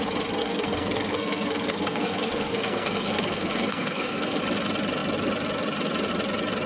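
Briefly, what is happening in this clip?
Renault Clio's engine idling steadily.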